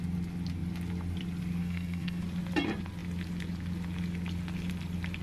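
Sliced onions and homemade desi ghee sizzling and crackling as they fry in a pan for a tadka, with a steady low hum underneath. A brief sharp sound comes about halfway through.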